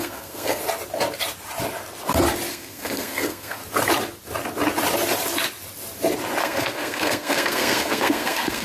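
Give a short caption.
A cardboard box being opened by hand: packing tape tearing and cardboard flaps scraping, with several sharp knocks of the box along the way.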